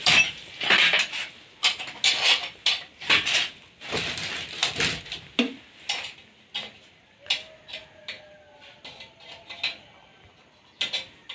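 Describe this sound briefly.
Steel sword blade ground against an abrasive grinding wheel.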